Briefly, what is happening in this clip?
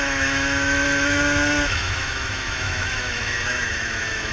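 Onboard engine of a dirt-track racing machine running hard, its pitch rising and falling repeatedly as the throttle opens and eases, over a steady rush of wind. Scattered low thumps come through.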